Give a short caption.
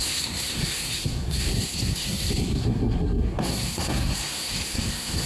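Steady background hiss.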